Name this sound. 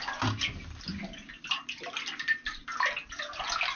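water splash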